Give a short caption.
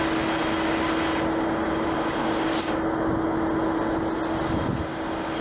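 Victorian Railways K-class 2-8-0 steam locomotive K190 moving slowly with its cylinder drain cocks open: a steady hiss of steam.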